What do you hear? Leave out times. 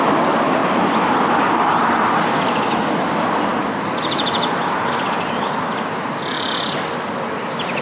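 Small songbirds singing short, rapid trills and chirps again and again over a steady outdoor background noise.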